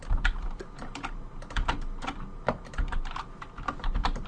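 Computer keyboard keys clicking in an irregular run, several presses a second, as Blender shortcut keys are pressed.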